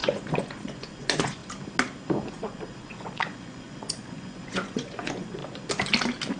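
Drinking from a large plastic bottle: quiet gulps and swallows, with scattered small clicks and mouth noises.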